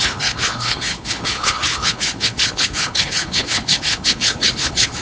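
Emery cloth rubbed quickly back and forth on a motorcycle brake caliper piston, a faint, even scratchy rasp at about six strokes a second, scouring the grime and corrosion off the piston.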